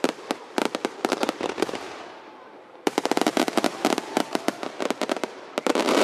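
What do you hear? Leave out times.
Fireworks finale: a rapid, continuous barrage of shell bursts, bangs and crackles.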